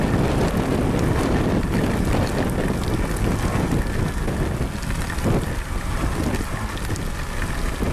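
Loud, steady wind buffeting on the microphone of a motorcycle-mounted action camera while riding through heavy rain, with the motorcycle's engine and rain spray mixed in underneath.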